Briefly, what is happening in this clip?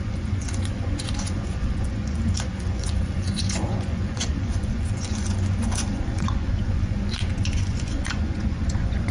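Hard-boiled eggs being cracked and peeled by hand in a steel pot of water.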